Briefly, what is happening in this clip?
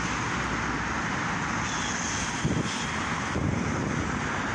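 Steady city street traffic: cars driving past, a continuous wash of engine and tyre noise.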